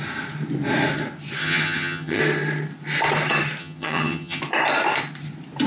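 A plate-loaded metal dumbbell clanks against the floor about four seconds in, with a couple of sharp metallic clacks. Hard breathing from the exercise comes in swells about once a second.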